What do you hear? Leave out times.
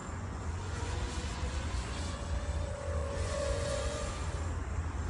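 Graupner Alpha 250 racing quadcopter's electric motors and propellers whining in flight.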